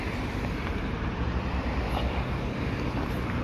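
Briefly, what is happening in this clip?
Street traffic: cars driving past close by, a steady road noise with low rumble.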